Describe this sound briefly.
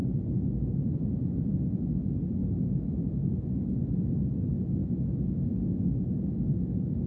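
Jet airliner cabin noise in flight: the steady low rumble of the engines and airflow, heard from a window seat inside the cabin.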